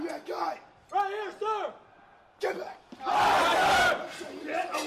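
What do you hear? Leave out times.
Marine Corps drill instructors screaming commands and a group of recruits yelling back in unison at the top of their lungs, with short breaks between the bursts of shouting.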